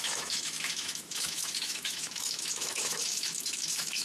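Hot oil in an electric deep fryer sizzling in a steady hiss, with scattered sharp crackles.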